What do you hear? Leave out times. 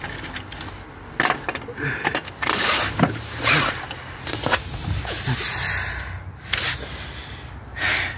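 Metal tools and parts clinking and knocking while a starter motor is worked loose and lifted out of a car's engine bay.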